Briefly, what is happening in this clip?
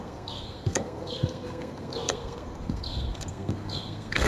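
Red-bellied woodpecker pecking at a seed cake.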